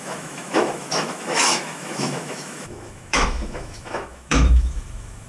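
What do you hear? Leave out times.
Heavy hand tool striking a concrete floor slab to break it up. A few lighter knocks come first.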